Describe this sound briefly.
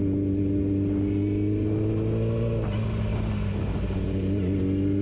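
Sport motorcycle engine running at low revs while the bike rolls slowly.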